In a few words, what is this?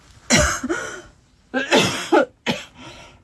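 cough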